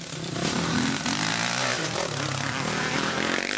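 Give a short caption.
Vintage twinshock motocross bikes racing past, several engines revving up and falling away again and again as riders accelerate out of corners.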